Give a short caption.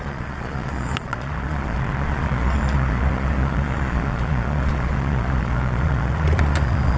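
Motor vehicle noise.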